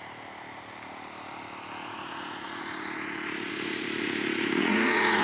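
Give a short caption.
A Saito FG-20 single-cylinder four-stroke gas engine runs on an RC Cessna 182 model in flight.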